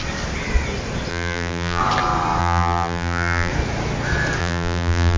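A crow cawing: one long call about one and a half seconds in, then two shorter calls. Near the end comes a single sharp tap.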